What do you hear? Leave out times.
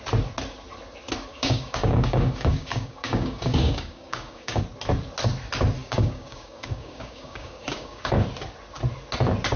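Waffle batter being mixed by hand in a bowl.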